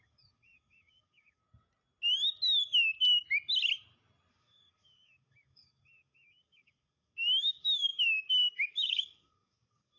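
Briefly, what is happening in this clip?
Oriental magpie-robin singing.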